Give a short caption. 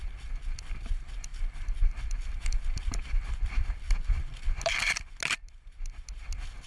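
Camera-eye sound of a dog running flat out through dry fallen leaves, with a GoPro Hero3 strapped to her back: a constant jostling rumble and wind on the microphone, with quick crunching and rustling of leaves and twigs underfoot.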